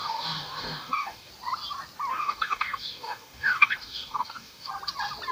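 A flock of young domestic turkeys calling: many short, high-pitched chirping peeps from several birds at once, in loose clusters, with a brief lull about a second in.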